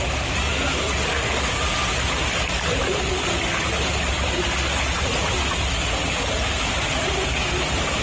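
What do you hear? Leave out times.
Steady running-water noise from the sea lion pool over a constant low hum, with no animal call standing out.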